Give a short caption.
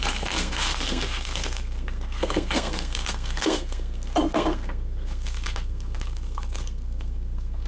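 Cardboard and plastic lure packaging being cut open with a knife and handled, crinkling and crackling.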